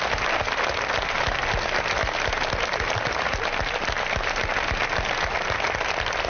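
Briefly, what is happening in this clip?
Large theatre audience applauding, a dense, steady clapping.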